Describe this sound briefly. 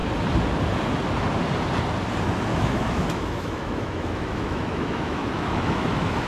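Sea waves washing onto the beach.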